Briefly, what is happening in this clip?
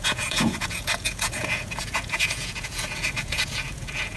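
Small scissors snipping and scraping through the leathery shell of a pipped ball python egg.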